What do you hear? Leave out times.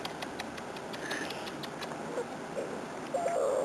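Whippet puppies playing in and around a fabric play tunnel: faint scattered clicks and rustling.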